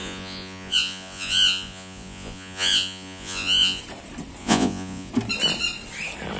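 Parrots giving a string of short, wavering chirps and squawks, with a single sharp click about halfway through.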